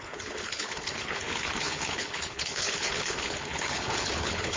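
Hard plastic wheels of a child's ride-on toy rolling over rough concrete, a dense, rapid rattling clatter that builds up over the first second.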